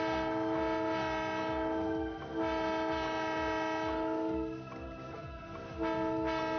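Multi-tone train-style horn of an odong-odong tour-train vehicle, sounding a loud steady chord in three blasts. The first ends about two and a half seconds in, the second lasts about two seconds, and the third starts near the end. A low, regular engine chug runs underneath.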